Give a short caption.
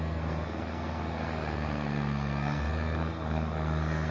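Diesel engine of a farm tractor working under heavy load as it hauls a fully loaded sugarcane trolley past.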